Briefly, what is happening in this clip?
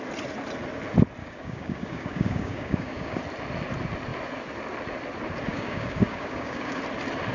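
Riding noise of an A2B Metro electric bike at speed: a steady hum from the drivetrain and tyres, with wind on the microphone. Scattered sharp knocks and rattles come through.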